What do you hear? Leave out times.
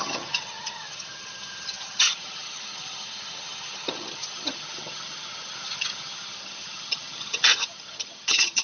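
Beef curry with potatoes simmering in an open aluminium pressure cooker, a steady soft bubbling hiss.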